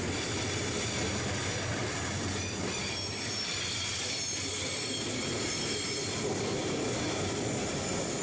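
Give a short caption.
Freight train of loaded flat wagons rolling past close by: steady rolling noise of steel wheels on rail, with a high, ringing wheel squeal throughout.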